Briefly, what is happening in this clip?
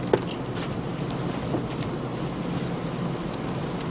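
Steady airliner cabin hum.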